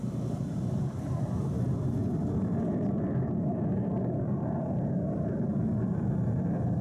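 A large engine running steadily with a low, even rumble, and no gunfire.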